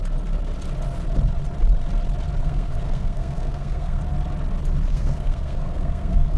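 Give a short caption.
Car cabin sound while driving on wet streets in rain: steady low engine and tyre rumble with a faint steady whine, and light noise of rain and the wipers on the windshield.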